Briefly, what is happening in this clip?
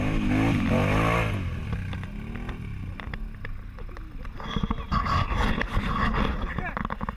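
Quad bike engine revving up and down as it fords a river, with water splashing around it.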